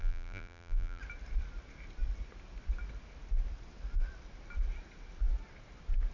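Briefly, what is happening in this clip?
Footsteps jolting a body-worn action camera while walking.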